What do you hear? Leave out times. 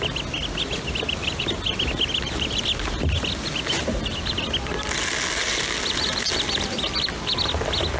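A group of ducklings peeping: a steady stream of short, high peeps.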